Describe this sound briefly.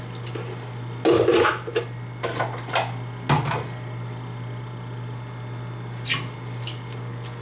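Plastic parts of a drip coffee maker, the filter basket and carafe, clattering and knocking against each other and the counter as they are handled and set back in place, in scattered bursts. A steady low hum runs underneath.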